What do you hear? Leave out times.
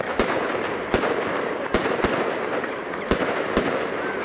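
Firework battery firing gold-star shots in quick succession.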